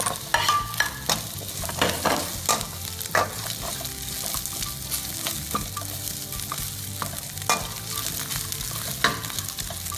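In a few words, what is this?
wok stir-fry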